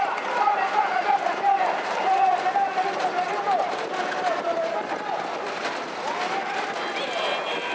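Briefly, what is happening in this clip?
People's voices calling out during a harness race.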